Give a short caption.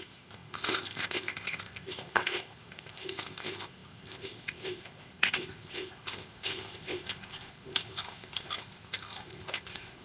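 Close-up eating of whole cooked crab in curry.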